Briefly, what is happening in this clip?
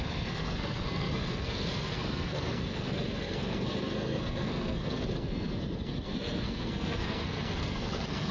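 Steady engine and road noise from riding through street traffic, a dense even rumble.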